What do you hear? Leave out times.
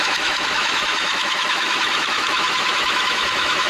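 Bench drill press running with a hole saw cutting into an aluminium cover plate, the cutter chattering in a fast, even rhythm as it is fed down. The press turns faster than suits the job: the speed should be lower for this cut.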